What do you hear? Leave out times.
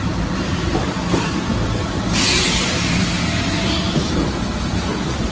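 Rotary-table high-frequency plastic welding machine running with a steady hum, with several hisses of air.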